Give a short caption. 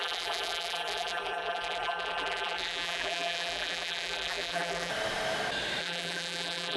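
Portable band saw running and cutting through metal stock: a steady whirring hiss with a constant whine over it, the whine changing pitch abruptly a few times.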